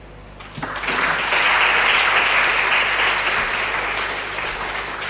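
Audience applauding, starting about a second in, swelling, and dying away near the end.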